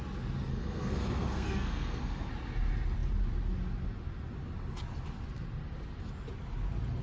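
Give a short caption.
Steady low rumble of a car driving in city traffic, heard from inside the cabin with the radio off.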